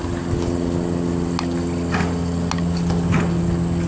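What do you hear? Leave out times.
Ridden horse moving over soft arena sand: muffled hoof footfalls with a few sharp clicks scattered through, over a steady low hum.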